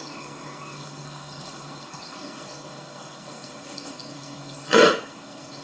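A single sharp knock about four and a half seconds in, over faint bird chirps in the background.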